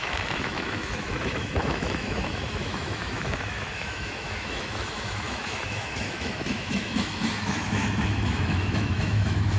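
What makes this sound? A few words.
freight train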